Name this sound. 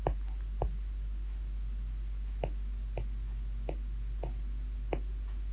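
clicking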